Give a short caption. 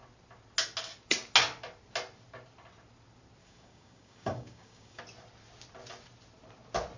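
Irregular clicks, taps and knocks of gloved hands and a screwdriver working at a breaker in a steel panel as wires are fastened to the breaker's screw terminals.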